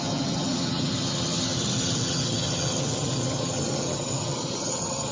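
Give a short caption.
Miniature live-steam traction engine running steadily at high speed.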